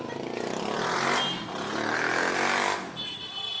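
A motor vehicle passing close by: its engine grows louder, peaks mid-way, and drops away about three seconds in.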